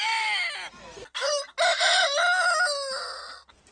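Rooster crowing twice: the drawn-out, falling end of one crow, then about a second and a half in a second crow of about two seconds that holds its pitch and drops away at the end.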